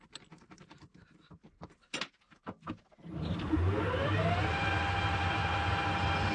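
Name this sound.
metal lathe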